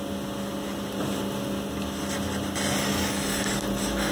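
Steady low electrical hum, with faint scratching of a marker pen drawing on paper.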